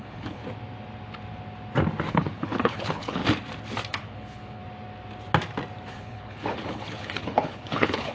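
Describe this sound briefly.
Discarded household items being rummaged through and shifted by hand: irregular knocks, clatters and rustling of plastic bags and wood, over a steady low hum.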